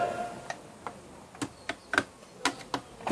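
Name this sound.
plastic clicks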